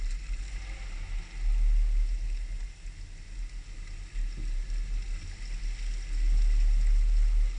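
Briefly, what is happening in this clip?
Jeep Wrangler crawling along a muddy trail: low engine and drivetrain rumble with rapid rattles and knocks from the body and suspension over the rough ground.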